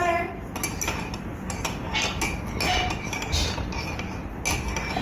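A few light, scattered clicks and clinks of tableware being handled on a table.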